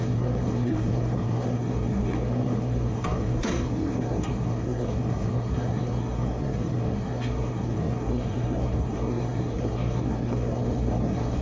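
A steady low machine hum, with faint clicks and one sharp knock about three and a half seconds in, as a long knife slices a tuna loin down against a plastic cutting board.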